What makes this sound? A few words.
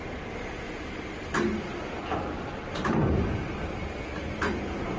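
lathe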